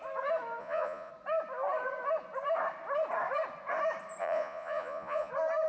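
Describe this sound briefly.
A pack of beagles baying in full cry: many short, overlapping yelping calls without a break, the sound of hounds running a rabbit's scent trail.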